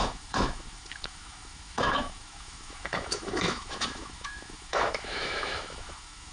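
A small hammer tapping a metal rod to seat a new needle assembly into a Titan SGX-20 spray gun: three sharp metallic taps in the first two seconds, then a few lighter clicks.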